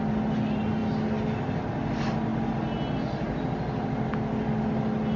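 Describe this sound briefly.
A steady low machine hum, even in level, with a few faint clicks now and then.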